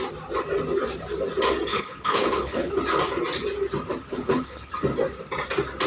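Metal spoon and small brass cup clinking and knocking now and then as water is spooned to a baby, with light clatter of brass utensils.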